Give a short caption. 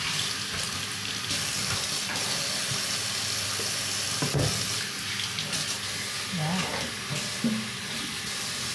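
Kitchen tap running steadily into a stainless-steel sink while a cloth is rinsed and squeezed under the stream. A few sharp knocks sound on the metal basin.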